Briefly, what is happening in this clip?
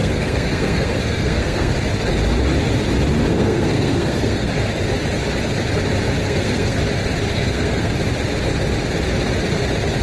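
Scania P94 tipper truck's diesel engine running steadily while the hydraulic tipper body is lowered.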